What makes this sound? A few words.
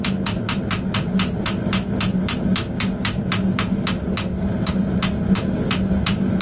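hammer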